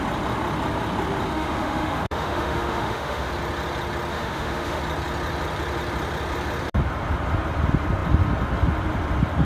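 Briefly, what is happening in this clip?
KiHa 66 diesel railcar's engine idling at a standstill.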